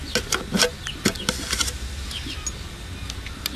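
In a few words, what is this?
clicks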